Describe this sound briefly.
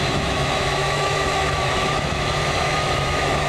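Drone's electric motors and propellers buzzing steadily, heard up close through the drone's own on-board camera.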